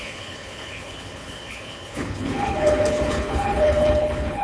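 Running sound of a JR East 209 series 2100 subseries electric train: a steady rumble that grows louder about two seconds in. A steady two-note whine joins it shortly after, and there is a louder clunk at the very end.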